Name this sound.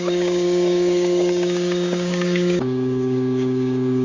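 grooming machine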